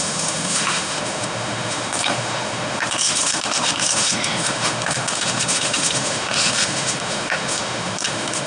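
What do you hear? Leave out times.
Bricks being laid in wet cement mortar by hand.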